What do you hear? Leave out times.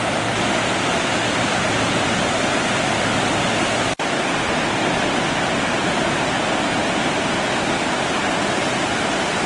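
Steady, loud rushing noise of wind and surf on the microphone, even and without swells.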